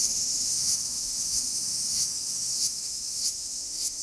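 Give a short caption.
Large brown cicadas (abura-zemi) singing up close, a continuous high-pitched sizzling buzz.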